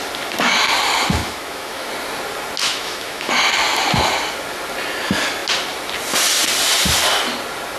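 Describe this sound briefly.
Hard, forceful breathing.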